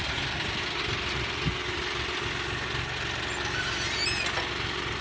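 John Deere 5045D tractor's three-cylinder diesel engine running steadily under load, pulling a disc ridger through grassy soil, with a single thump about one and a half seconds in.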